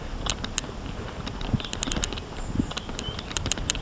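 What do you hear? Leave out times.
Mountain bike rolling along a dirt single-track trail: scattered, irregular clicks and light rattles from the bike and tyres over a low rolling rumble.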